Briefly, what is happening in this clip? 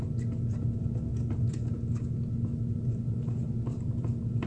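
Scattered small clicks and taps of a screwdriver driving small plastic screws into the plastic under tray of a Honda CBR1000RR, a few sharper clicks standing out, over a steady low hum.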